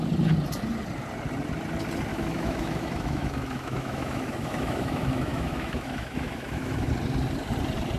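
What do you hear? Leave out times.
Street ambience dominated by a motor engine running steadily and wavering in pitch.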